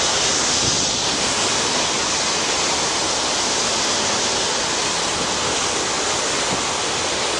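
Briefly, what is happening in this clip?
Airbus A340-600's four Rolls-Royce Trent 500 jet engines running at taxi idle, a steady, even rush of noise without any change in level.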